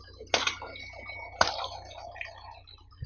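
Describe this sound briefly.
Water balloons bursting one after another under a slowly rolling car tyre.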